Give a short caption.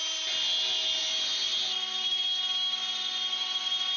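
Bosch Colt trim router spinning at speed as the CNC spindle, milling a bamboo board, with a steady high whine.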